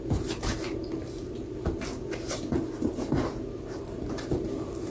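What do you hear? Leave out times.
Two small dogs play-fighting: faint scuffles, knocks and clicks at irregular moments.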